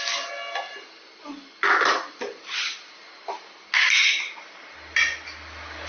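Powdered-milk tin being handled: a few separate knocks, clinks and scrapes as the metal can's lid comes off and a plastic scoop digs into the powder. A faint low hum starts about five seconds in.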